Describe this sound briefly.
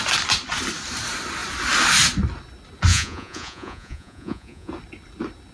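Biting into and chewing a rock-hard freeze-dried cheesecake bite: a dense, crackling crunch as it crumbles.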